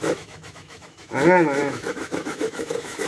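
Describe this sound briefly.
Coconut being grated by hand on a wooden grater board standing in a metal pot.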